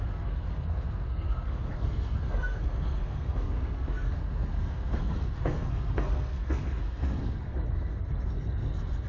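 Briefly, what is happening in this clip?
Freight train cars rolling past at close range: a steady, heavy low rumble of steel wheels on the rails, broken by a few sharp clanks and knocks.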